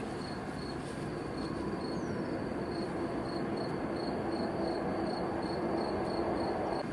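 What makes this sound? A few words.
insect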